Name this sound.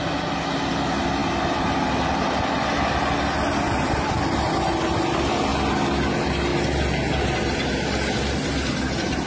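tractor engine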